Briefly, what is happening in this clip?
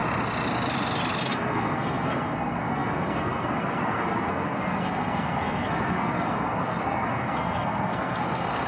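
Male northern cardinal singing.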